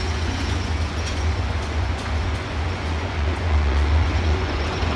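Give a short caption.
CFR class 82 diesel-hydraulic locomotive with a Caterpillar engine approaching and running past.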